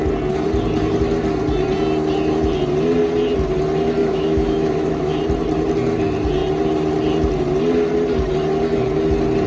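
Cosworth V8 of a historic AGS Formula 1 car running at a steady fast idle in the garage, with two brief small rises in revs about two and a half and seven and a half seconds in.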